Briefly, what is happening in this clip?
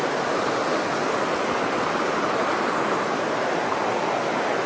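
Steady rush of a clear mountain river running over rocks and riffles.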